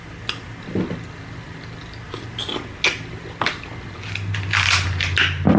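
Close-miked eating of king crab legs: sharp cracks and crunches of the shell with chewing and wet mouth sounds, sparse at first and louder and busier in the second half.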